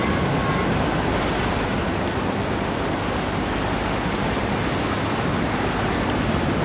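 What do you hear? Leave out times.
Steady rush of sea water and wind, heard from aboard a coastal passenger ship under way.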